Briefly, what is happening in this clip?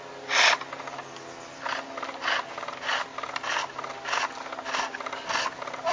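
Skew chisel cutting a maple spool blank on a foot-powered pole lathe.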